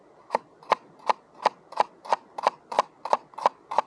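Knife chopping vegetables, each stroke a short sharp knock on the board, evenly paced at about three strokes a second and starting about half a second in.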